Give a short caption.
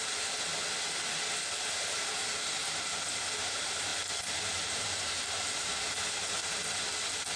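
Small balls of rice and urad dal batter deep-frying in hot oil: a steady sizzle of bubbling oil, with a couple of faint pops.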